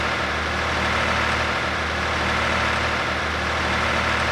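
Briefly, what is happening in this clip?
Tractor engine running steadily at idle. The recording loops.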